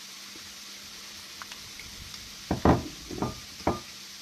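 A plastic spoon stirring thick mayonnaise-based sauce in a ceramic bowl, with three or four soft knocks of spoon and bowl in the second half as the bowl comes to rest on the countertop. Chicken frying in oil sizzles faintly and steadily in the background.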